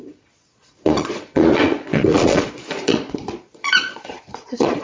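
Dog making short noisy bursts of sound while playing with a toy, with a brief high squeak about four seconds in.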